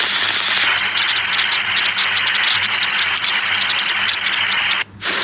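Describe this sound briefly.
Heavy rain pouring down and splashing on muddy ground, a dense steady hiss of countless drops.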